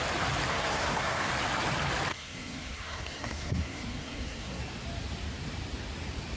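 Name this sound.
water trickle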